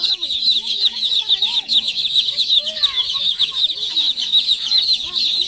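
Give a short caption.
A crowd of baby chicks peeping all at once: a dense, unbroken chorus of high-pitched cheeps, with faint voices underneath at times.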